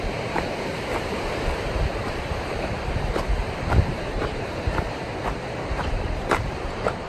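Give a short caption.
Wind buffeting the microphone.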